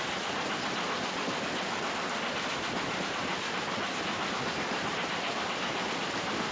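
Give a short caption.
Steam train running, a steady rushing noise.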